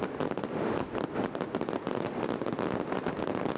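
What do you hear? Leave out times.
Fireworks display: a continuous run of aerial shell bursts.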